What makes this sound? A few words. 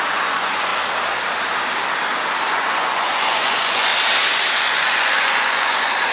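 aircraft engine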